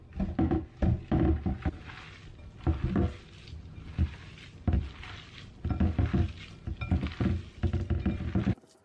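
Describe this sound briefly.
Hands kneading a ground-beef meatball mixture in a glass bowl that sits in a stainless steel sink, with repeated knocks and clinks of the bowl against the steel.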